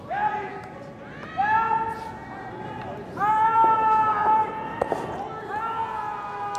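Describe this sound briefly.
Curlers shouting long, drawn-out sweeping calls on the ice, about five held high-pitched shouts as the stone travels down the sheet.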